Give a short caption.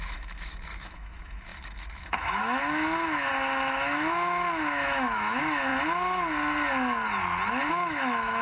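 Electric motor and propeller of an AXN foam RC plane, heard from a camera on board.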